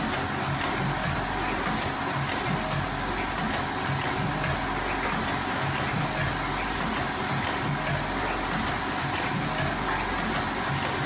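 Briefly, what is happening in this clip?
C21DX ultrasonic pyramid tea bag packing machine and neighbouring packing machines running together: a steady mechanical clatter of fast repeated clicks over a constant hiss.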